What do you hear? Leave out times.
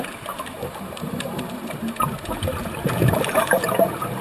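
Scuba regulator exhalations recorded underwater.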